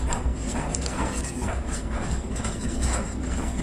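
Chisel-tip marker writing on paper: faint short strokes of the felt tip as words are written out by hand.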